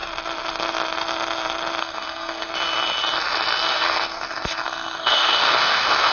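1965 transistor radio tuned off-station: steady hiss and static with a low hum. A high, steady whistle comes in about two and a half seconds in, drops out with a click, and returns louder a couple of seconds later.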